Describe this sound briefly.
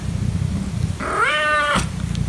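Ragdoll cat purring steadily, with two short meows.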